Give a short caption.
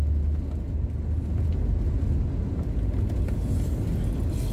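Road and engine noise of a moving car heard from inside.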